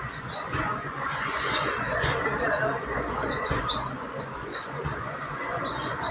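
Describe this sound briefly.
Small birds chirping rapidly and irregularly in the background, over a faint steady background noise.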